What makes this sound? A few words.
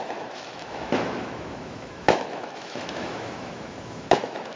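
fireworks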